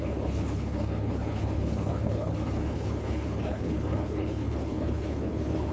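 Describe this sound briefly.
VDL Citea CLF 120 city bus underway, heard from inside.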